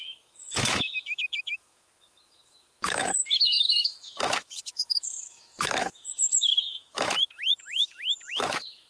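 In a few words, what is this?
birds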